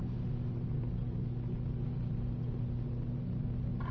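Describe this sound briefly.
Sharp metallic clicks and rattles from a Simplex 2099 fire alarm pull station being handled.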